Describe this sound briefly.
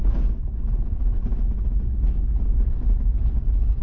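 Toyota Land Cruiser 70's 1HZ straight-six diesel running steadily under way on a dirt forest road, with tyre and gravel noise and short knocks and rattles scattered throughout.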